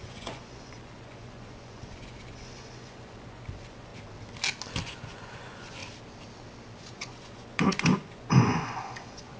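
Scattered small metallic clicks of pliers working a spacebar wire clamped in an aluminium jig, with a louder clatter and scrape of handling about seven and a half seconds in.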